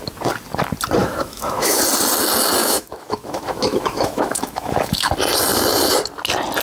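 Close-miked slurping and chewing of instant ramen noodles. Two long, loud slurps come about one and a half seconds in and about five and a half seconds in, with wet chewing and mouth clicks between them.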